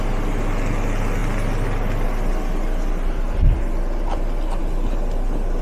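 Induction cooker running under a hot wok of stir-fried potatoes: a steady low hum with an even hiss, and one soft thump about three and a half seconds in.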